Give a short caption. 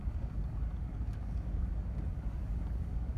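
Steady low rumble of engine and tyre noise inside a car's cabin as it drives slowly along a paved road.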